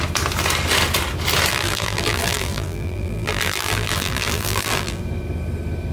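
Plastic film packet of Samyang instant ramen crinkling as a hand digs into it and pulls out a chunk of the dry noodle block, with brittle crackling. There are two bouts of rustling, and they stop about five seconds in.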